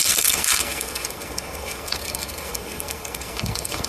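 A sheet of paper rustling and crinkling as it is handled and slid into place under a model bridge arch, in the first second or so; then it goes nearly quiet, with a couple of faint light taps.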